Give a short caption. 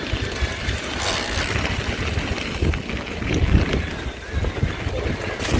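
Mountain bike riding down a dirt trail: tyres rolling over dirt and dry leaves, with the bike rattling and wind rushing over the handlebar microphone.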